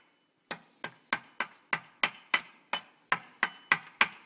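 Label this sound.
hatchet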